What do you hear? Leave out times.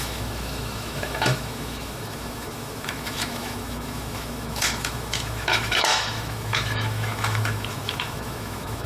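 Paper strips and cardboard being handled and pressed together.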